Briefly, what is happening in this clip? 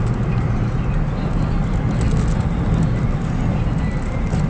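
Steady running noise of an LRT Line 2 light-rail train heard from inside the car as it travels along the elevated track: a constant low rumble with faint light clicks and rattles.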